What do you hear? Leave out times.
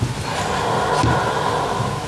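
Gloved hands handling and setting down metal coins on a cloth-covered surface: faint rustling and a handful of short, soft knocks.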